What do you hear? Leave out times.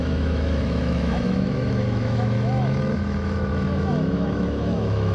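Rock bouncer buggy engine revving hard as it climbs a steep dirt hill, the pitch surging up and dropping back again and again.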